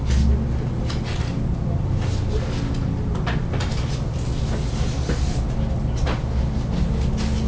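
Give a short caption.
Dry-erase marker writing on a whiteboard: short scratchy strokes coming at irregular intervals over a steady low hum.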